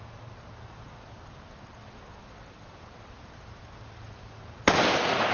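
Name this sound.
rifle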